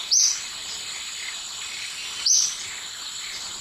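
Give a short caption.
Outdoor natural ambience: a steady high insect drone.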